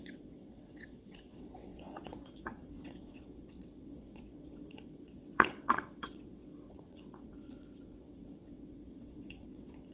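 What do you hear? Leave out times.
A person quietly chewing chocolate chips.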